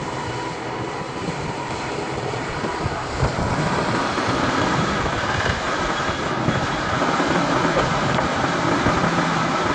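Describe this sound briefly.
Portable band sawmill's engine running steadily without cutting, with a few sharp knocks of boards and slabs being handled.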